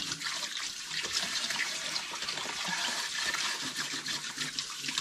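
Tap water running steadily into a sink, splashing as hands are washed under it.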